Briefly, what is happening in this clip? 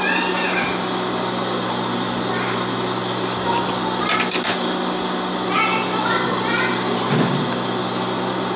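Steady hum of an industrial overlock sewing machine's motor running idle, not stitching. A few short sharp clicks and brief faint pitched calls come and go over the hum.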